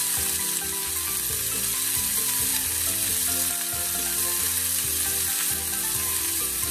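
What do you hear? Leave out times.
Chopped vegetables sizzling steadily in hot ghee in a ceramic frying pan as they are tipped in and pushed about with a spatula.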